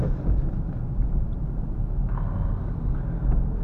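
Inside the cabin of a Renault Clio IV with the 1.5 dCi four-cylinder diesel, engine and tyre noise while driving slowly through town. It is a steady low rumble.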